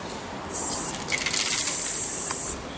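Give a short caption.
Aerosol spray-paint cans hissing in short bursts.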